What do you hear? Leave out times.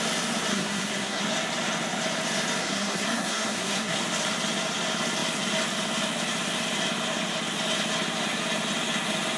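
Truck-mounted hydroseeder's engine running steadily, driving the pump that blows soil slurry through a spray gun, with a steady hiss over the engine hum.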